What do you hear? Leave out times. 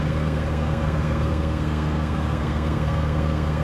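Light airplane's piston engine and propeller running steadily in flight, heard from inside the cabin.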